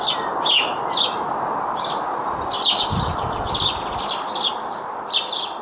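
Small birds chirping repeatedly in short calls, several a second, over a steady background hiss. A brief low rumble comes about two and a half seconds in.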